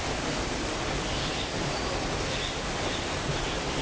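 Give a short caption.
Steady rushing noise of falling water, like a waterfall in the exhibit.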